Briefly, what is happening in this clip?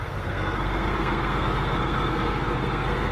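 Case 2294 tractor's diesel engine running under load as it pulls a Hesston 4900 big square baler, with the baler's machinery running.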